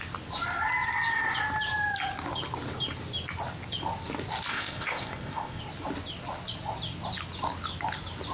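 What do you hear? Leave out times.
Close-up crinkling of Ferrero Rocher gold foil wrappers and crunching of the wafer-and-hazelnut chocolates, in short irregular bursts.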